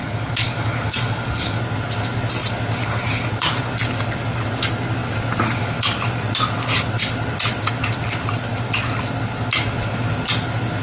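Close-miked eating sounds: scattered wet smacks and clicks of lips and fingers as a man chews turkey tail and sucks it off his fingers, over a steady low hum.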